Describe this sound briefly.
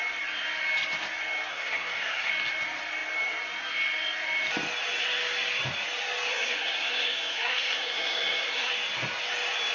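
Hot-air brush blow-drying a wet wig, its motor running steadily.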